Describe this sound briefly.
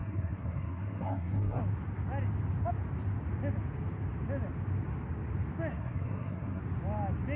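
Outdoor field ambience: a steady low rumble with many short rising-and-falling chirps or calls scattered through it.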